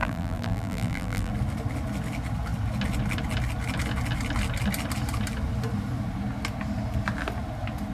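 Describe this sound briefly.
Miso being dissolved into a pot of simmering miso-soup broth.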